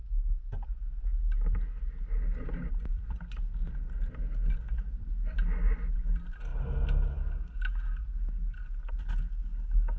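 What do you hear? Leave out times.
Underwater sound of a scuba diver breathing.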